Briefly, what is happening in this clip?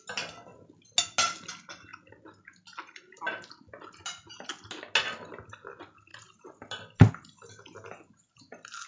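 Metal tongs and spoons clinking and scraping against a tabletop grill plate and dishes, in scattered irregular taps.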